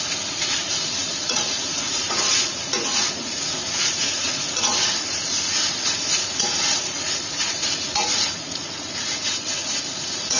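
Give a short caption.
A metal spatula scrapes and stirs red amaranth greens and diced vegetables in a metal kadai over a steady frying sizzle.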